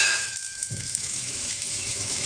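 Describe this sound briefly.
Shallots, garlic and whole spices frying in sesame oil in a stainless steel pan, a steady gentle sizzle over a low flame.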